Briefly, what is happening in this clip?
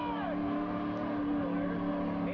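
A pickup truck's engine held at high revs as it churns through a deep mud pit, its tyres spinning and flinging mud.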